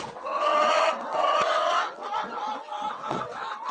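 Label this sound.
chicken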